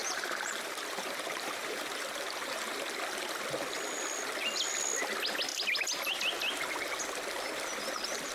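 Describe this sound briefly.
Stream running steadily.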